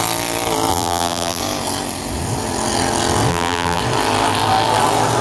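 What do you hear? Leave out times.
Slingshot-class dirt-track race cars running in a pack around the oval.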